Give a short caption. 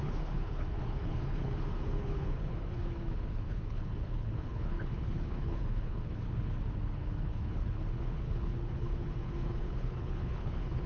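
Van driving on an unpaved road, heard from inside the cab: a steady low road-and-tyre rumble under an engine hum whose pitch dips and rises a few times as the speed changes.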